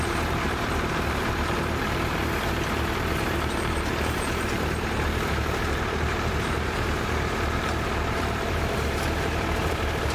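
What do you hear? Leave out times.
Tractor engines running steadily under load as they pull a potato harvester slowly along the rows.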